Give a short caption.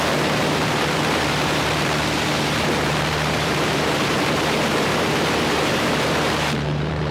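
Small propeller plane's engine droning steadily, with heavy wind rushing in through the open jump door.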